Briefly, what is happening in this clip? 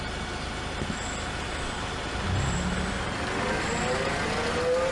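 Small hatchback's engine running as the car moves slowly.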